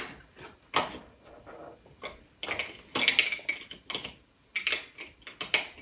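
Lego plastic pieces being handled: irregular small clicks and short rattles, with a busier clatter about three seconds in.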